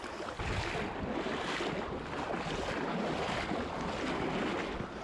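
Steady rushing of a small river's current, with wind buffeting the microphone.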